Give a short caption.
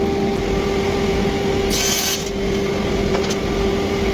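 Sliding table panel saw running steadily with a constant hum, while wooden boards give short sharp knocks and clatters on the table about a dozen times.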